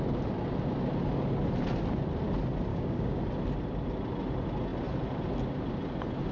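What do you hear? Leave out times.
Car driving through city traffic: steady road and engine noise.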